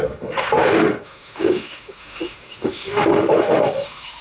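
Water from a kitchen tap running into a stainless-steel sink as a plastic bowl is rinsed, starting about a second in. Short muffled sounds come and go over it.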